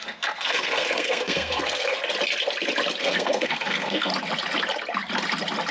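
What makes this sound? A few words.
water pump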